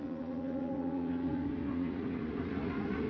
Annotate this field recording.
British Superbikes 2004 ... Qualifying ... part two ... Edwina's ... one point stereo to minidisk ...